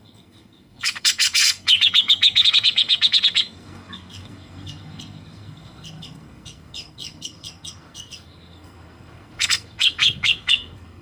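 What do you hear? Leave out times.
Cucak jenggot (grey-cheeked bulbul) singing.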